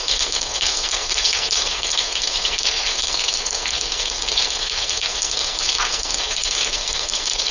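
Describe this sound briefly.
Steady gentle rain: a dense, even patter of fine drops with no thunder.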